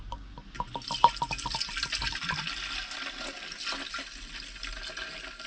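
50:1 two-stroke petrol mix being poured into the fuel tank of a Neuson BS60Y trench rammer. It starts with a quick run of small ticks and drips, then turns into a steady pouring rush that carries on until shortly before the end.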